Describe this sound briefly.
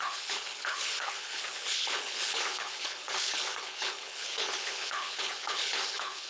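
Minced meat sizzling in a frying pan as it is stir-fried. A spatula scrapes and knocks against the pan in quick irregular clicks, some with a short metallic ring.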